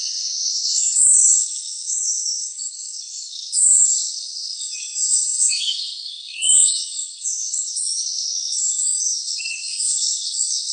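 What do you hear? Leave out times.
A chorus of small songbirds chirping and twittering.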